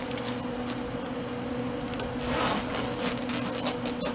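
Fabric rustling and light clicks as the lid and metal handles of a soft-sided insulated cooler are closed, heaviest around the middle. A steady mechanical hum runs underneath.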